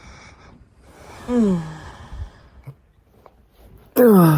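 A woman sighing aloud twice, each time in a voiced, falling moan: a soft one about one and a half seconds in, and a louder, breathier one near the end.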